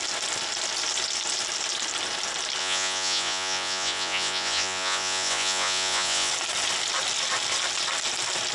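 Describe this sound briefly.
Fresh Atlantic sea scallops searing in hot fat in a stainless steel skillet: a steady sizzle with fine crackling pops.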